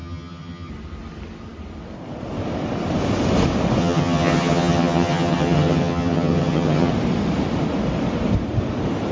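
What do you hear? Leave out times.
Ocean surf.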